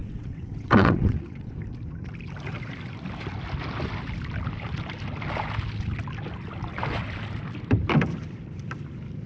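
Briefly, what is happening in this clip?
Water splashing and lapping around a small wooden outrigger boat as a paddle works the water.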